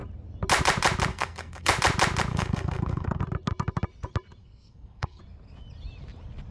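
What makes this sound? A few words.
basketball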